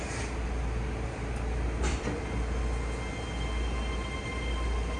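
Keihan 3000-series electric train running at speed, heard from the driver's cab: a steady heavy rumble of wheels on rail with two short clacks, one at the start and one about two seconds in. A steady high whine joins about three seconds in.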